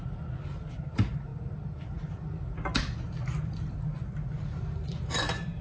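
Steel spoon scooping thick, sticky khichu dough out of a nonstick frying pan, with a few faint clinks and scrapes: one about a second in, one around three seconds, and a short cluster near the end, over a steady low hum.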